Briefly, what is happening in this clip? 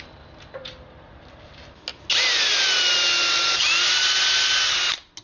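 Cordless drill boring small holes through masking tape into a wood-and-resin mug body. It runs in three bursts, its motor whine settling in pitch as each one starts, after a few light clicks of handling.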